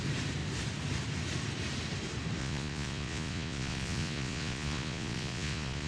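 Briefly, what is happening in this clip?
Freight cars of a long mixed freight train rolling past: boxcars, covered hoppers and tank cars making a steady rumble of wheels on rail. A few sharp clanks stand out along the way.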